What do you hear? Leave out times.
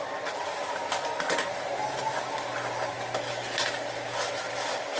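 Scattered light clicks and taps of a plastic jar and its screw-on plastic lid being fitted and handled.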